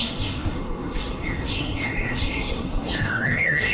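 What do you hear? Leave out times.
Birds chirping and calling.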